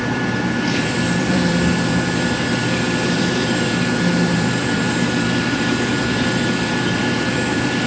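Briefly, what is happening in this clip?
Electric car polisher with a foam pad running steadily on black car paint, polishing with a finer compound to take out pad marks: a constant high motor whine over a low hum.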